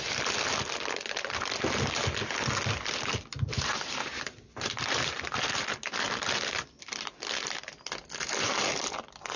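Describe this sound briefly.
Plastic ice cream bar wrappers crinkling and crackling as they are torn open and peeled off chocolate-coated ice cream bars.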